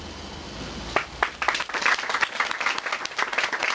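Audience applauding, with individual handclaps standing out, starting about a second in.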